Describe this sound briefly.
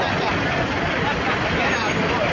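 Steady traffic noise from cars crawling through floodwater on a road.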